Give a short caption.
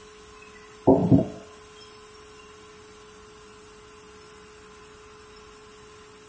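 Steady hum of a sawmill band saw running idle between cuts.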